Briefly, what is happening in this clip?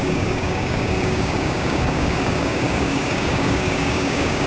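Steady rush of sea surf breaking on the beach, with a low steady hum underneath.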